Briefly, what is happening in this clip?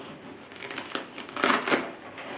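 Nylon camera sling bag being handled: fabric rustling and scraping as a hand works inside its padded, divided compartment.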